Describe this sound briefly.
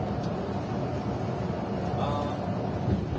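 Steady low rumble of a coach bus's engine and tyres heard from inside the driver's cab while it drives along.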